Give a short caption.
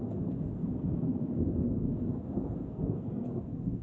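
Long rolling rumble of thunder from a dry thunderstorm, with no rain.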